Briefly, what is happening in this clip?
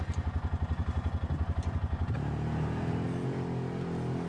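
A side-by-side UTV's engine cuts in suddenly and idles with a fast, even pulsing.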